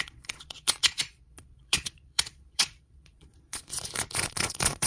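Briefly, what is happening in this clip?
Short fingernails tapping and scratching fast on small objects held close to the microphone: a dense, chaotic run of quick clicks and scratchy rustling.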